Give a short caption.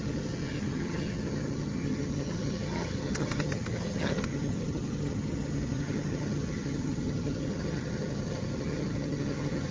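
JCB 3DX backhoe loader's diesel engine running steadily under load as the backhoe digs.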